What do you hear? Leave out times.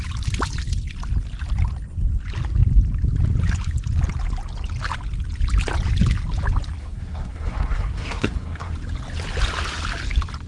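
Shallow muddy water splashing and trickling in irregular bursts as hands work through it, over a steady low rumble.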